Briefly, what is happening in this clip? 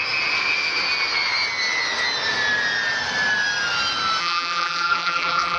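Boeing B-52 Stratofortress's eight jet engines running as the bomber comes in low with gear down and lands.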